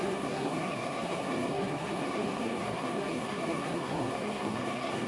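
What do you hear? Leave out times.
Double-stage centrifugal millet dehuller running steadily, its electric motors, belt drives and aspirator fan making an even mechanical drone with several steady tones in it.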